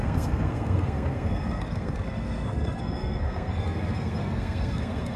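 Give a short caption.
Street traffic noise: a steady wash of passing vehicles with a low rumble, no single event standing out.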